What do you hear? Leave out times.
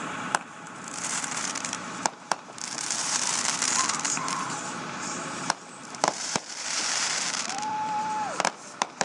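Aerial fireworks show: a rapid series of sharp bangs from bursting shells, with hissing, crackling stretches between them.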